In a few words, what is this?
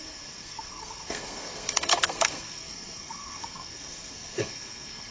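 humming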